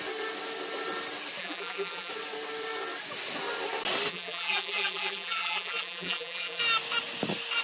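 Angle grinder running with a steady motor whine while it sands wood, the scratchy hiss of abrasive on wood over it. First the grinder turns a sanding drum against a curved wooden piece. About halfway through the sound changes as a grinder with a sanding disc pad takes over, giving a brighter, more rasping sanding noise.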